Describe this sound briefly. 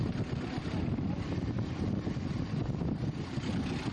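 Steady rumble of a car driving slowly, heard from the open car window, with wind buffeting the camcorder microphone.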